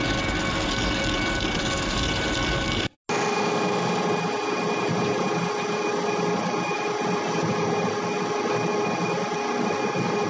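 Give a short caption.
Metalworking machines running in several separately recorded clips joined by hard cuts. First a drill press boring into metal parts.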